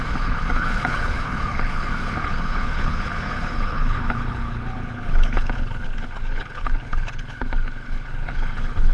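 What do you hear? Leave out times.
ATV engine running steadily as it rides a rough, rocky trail, with scattered knocks and rattles from the bumps.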